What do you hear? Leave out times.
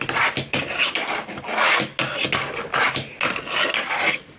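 Swag Decks wooden fingerboard being ridden on a wooden tabletop and wooden ledge: a string of sharp clacks as the board pops and lands, with wheel rolling and scraping in between.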